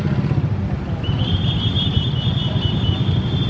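Railway wheels squealing against the rails on a tight curve as a fuel tank wagon is pushed through, a steady high screech that stops briefly and returns about a second in. Under it runs the low rumble of the shunting CC 201 diesel-electric locomotive.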